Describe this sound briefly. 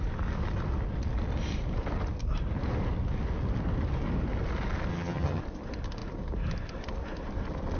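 Nukeproof Mega 290 enduro mountain bike descending a rough, rooty dirt trail: a steady rumble of wind on the action-camera microphone and tyres on loose ground, broken by many sharp knocks and rattles as the bike hits roots and bumps.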